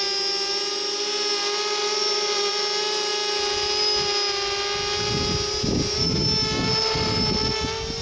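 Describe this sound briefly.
Mini 250 quadcopter with Sunnysky 2212 1400kv brushless motors and 5x4.5 propellers flying: a steady high-pitched whine made of several tones that waver up and down with the throttle.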